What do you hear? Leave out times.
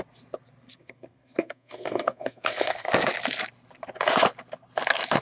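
An Upper Deck Ultimate hockey card box being slit and torn open by hand: cardboard tearing and plastic packaging crinkling in a run of irregular rasping bursts.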